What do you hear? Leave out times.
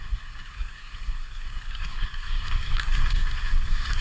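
Mountain bike riding fast down a dirt trail: tyres rolling over dirt and the bike rattling and clattering over bumps, with wind rumbling on the camera microphone.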